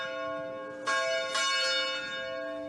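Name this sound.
church bell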